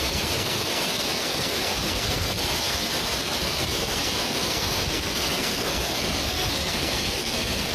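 A steady, even hiss with nothing standing out: no steps, voices or distinct events.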